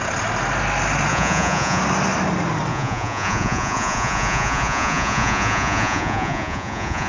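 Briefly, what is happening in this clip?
GMC medium-duty flatbed truck's engine running steadily at idle, a loud low drone.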